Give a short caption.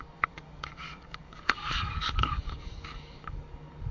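Handling noise from a webcam being moved about: scattered sharp clicks and knocks.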